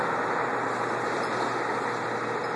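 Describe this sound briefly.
1994 Ford F-250's freshly rebuilt 7.3 IDI turbo diesel V8 running as the truck drives off.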